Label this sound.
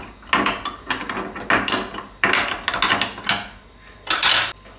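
burner caps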